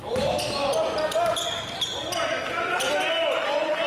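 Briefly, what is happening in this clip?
Crowd and players' voices echoing in a gymnasium during a basketball game, with a basketball bouncing on the hardwood court throughout.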